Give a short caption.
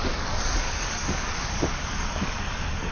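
Firework bomb tube (Bombenrohr): the lit fuse hisses.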